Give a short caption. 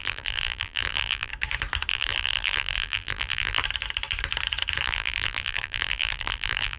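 Mechanical keyboard with stock Designer Studio White Jade tactile switches being typed on.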